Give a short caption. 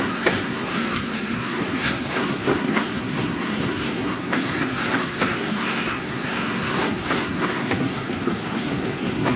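Loaded coal hopper cars rolling slowly past, their steel wheels clacking over the rail joints in a steady stream of sharp clicks over the rumble of the train.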